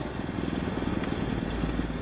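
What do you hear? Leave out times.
Go-kart's small engine running hard as the kart passes close by.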